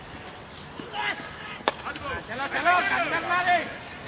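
A single sharp crack of a cricket bat striking a leather ball just under two seconds in, followed by players' voices calling out loudly.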